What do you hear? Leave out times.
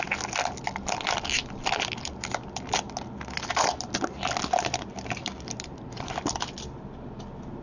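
Foil trading-card pack wrapper being torn open and crumpled by hand.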